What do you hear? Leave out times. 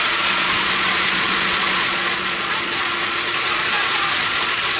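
Hammer mill running and grinding maize kernels: a loud, steady grinding rush over a constant motor hum.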